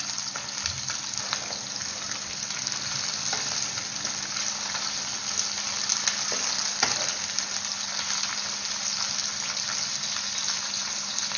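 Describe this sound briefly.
Chopped okra frying in hot oil in a kadai.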